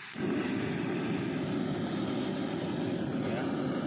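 Portable gas stove burner lit: an igniter click, then the flame catches about a third of a second in and burns steadily with a loud, even rushing noise.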